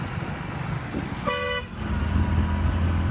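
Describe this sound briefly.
Tata school bus rounding a hairpin bend, its diesel engine running.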